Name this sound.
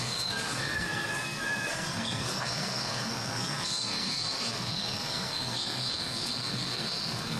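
birds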